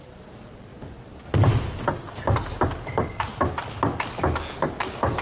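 A table tennis ball being played in a fast rally: sharp clicks of the ball on bats and table, about three or four a second. They begin a little under one and a half seconds in, with the first knock the loudest.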